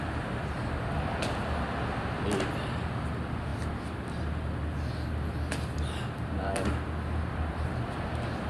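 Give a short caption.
Burpees on a concrete floor.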